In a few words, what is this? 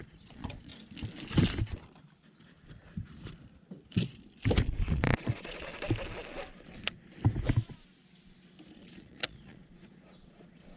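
boat deck knocks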